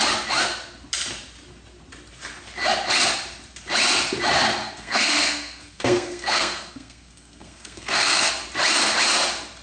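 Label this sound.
power drill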